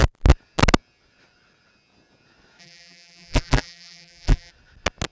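Clip-on lavalier microphone knocking and rubbing against the wearer's shirt as he walks: sharp, loud bumps in clusters, a quick run of them near the end, with a faint steady hum in the quiet stretch between.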